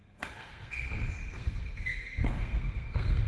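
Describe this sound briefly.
Badminton rally.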